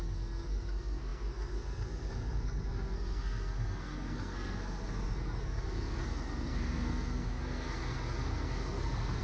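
Steady low rumble of a truck's engine and tyre noise on a wet highway, heard from inside the cab.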